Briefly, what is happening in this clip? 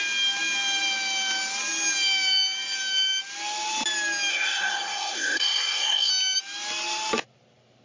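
A wood planer runs with a board feeding through. After a brief break a table saw rips a board.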